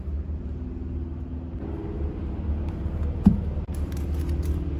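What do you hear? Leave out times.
A smartphone set down on an exercise book on a desk.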